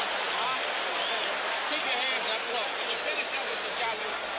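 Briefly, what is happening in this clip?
Boxing arena crowd noise: a dense, steady din of many voices shouting at once, with no single voice standing out.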